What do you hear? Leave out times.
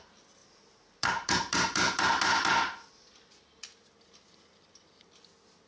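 Upholstery tacks being hammered into a wooden stool frame to fix cloth.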